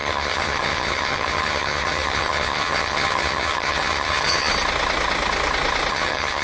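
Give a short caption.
Bus engine idling steadily with an even, pulsing beat.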